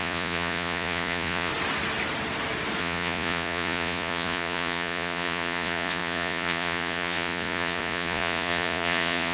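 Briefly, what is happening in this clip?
Horizontal hydraulic baler with feed conveyor running: loud, steady machinery noise with a steady hum.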